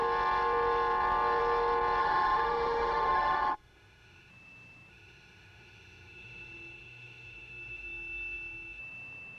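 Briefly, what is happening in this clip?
Film score.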